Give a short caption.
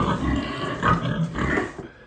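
Pigs vocalising: long, loud calls one after another, broken by brief pauses.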